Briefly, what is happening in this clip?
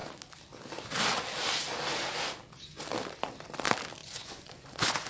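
Hands crumbling a dry sand-and-cement block, the grit crunching and the powder falling away in bursts.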